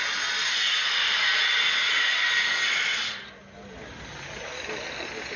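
Handheld power tool cutting with a steady hiss that stops about three seconds in.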